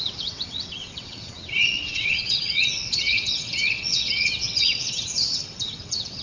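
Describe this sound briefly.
Many small birds chirping and twittering over one another in bouts, with short lulls between them.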